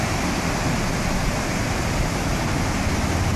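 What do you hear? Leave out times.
Elappally Waterfall rushing steadily over rocks, a continuous roar of falling water.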